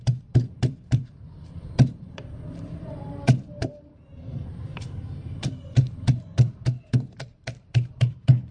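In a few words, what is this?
mortar and pestle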